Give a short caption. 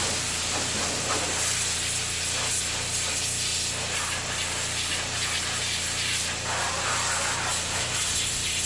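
Pressure washer spraying a high-pressure jet onto a tractor, its pump motor humming steadily under the hiss of the spray, blasting off degreaser and old caked-on grease.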